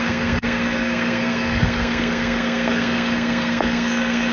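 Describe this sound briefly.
Steady hum with a constant low tone and hiss, with a few soft low thumps.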